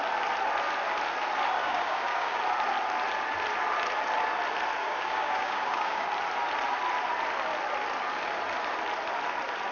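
Church congregation clapping and shouting praise together, a steady sustained wash of applause and voices that eases slightly near the end.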